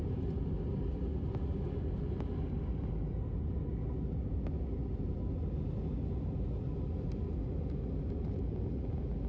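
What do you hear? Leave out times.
Jet airliner engine and airflow noise heard from inside the cabin, a loud steady rumble.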